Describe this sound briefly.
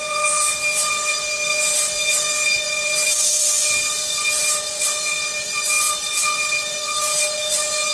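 DATRON M8 Cube milling spindle roughing a metal block with a long insert cutting tool: a steady high whine of several tones over a hiss of coolant spray and flying chips.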